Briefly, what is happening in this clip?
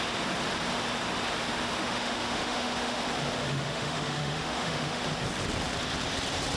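Wind rushing over the onboard camera of an electric RC plane in flight.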